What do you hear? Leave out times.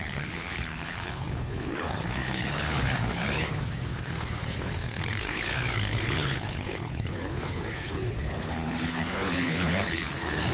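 Motocross motorcycle engines racing on a dirt track, revving hard with the pitch rising and falling at each throttle change and gear shift.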